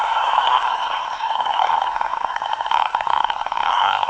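Radio-controlled model airplane's engine and propeller buzzing steadily as it flies past.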